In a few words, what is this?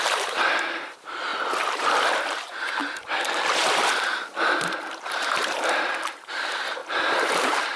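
wading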